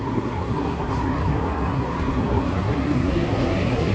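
Road traffic going past close by: a steady rumble of engines and tyres that grows louder near the end as vehicles approach.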